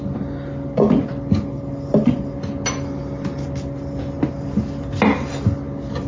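A few scattered knocks of a knife and yellow squash on a wooden cutting board as the squash is handled and sliced, the strongest about a second in, two seconds in and five seconds in. A faint steady hum lies underneath.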